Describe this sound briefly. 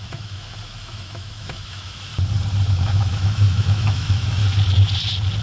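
Water rushing and hissing along the hull of a Dehler 36 CWS sailing yacht under sail in strong wind, with wind rumbling on the microphone.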